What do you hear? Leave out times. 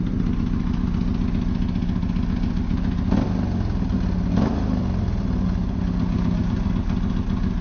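Moto Guzzi MGS-01 racing motorcycle's 1225 cc V-twin, just started, idling steadily and running well.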